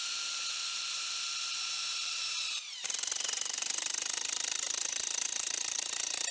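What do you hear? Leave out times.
Makita DTW1001 18 V cordless 3/4-inch impact wrench driving a 200 mm coach bolt into a log.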